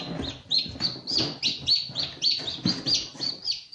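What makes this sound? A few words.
chick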